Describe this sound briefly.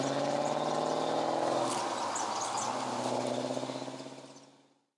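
Car engine accelerating away hard.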